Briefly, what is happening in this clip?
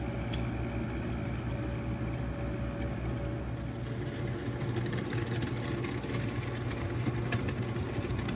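New Holland Workmaster 75 tractor's diesel engine running steadily under load while its rear box blade drags across the driveway, scraping and crunching gravel.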